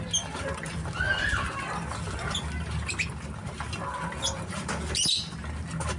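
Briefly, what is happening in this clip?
A flock of lovebirds chattering: many short, sharp, high-pitched chirps and squeaks at irregular intervals.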